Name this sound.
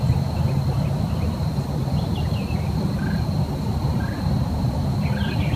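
insects and birds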